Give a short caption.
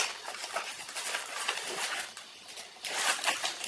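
Cardboard box and packing material rustling and scraping in irregular bursts as hands rummage inside the box, with no steady tone.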